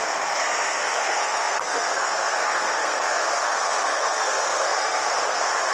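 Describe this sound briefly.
Steady rushing of a mountain river's rapids.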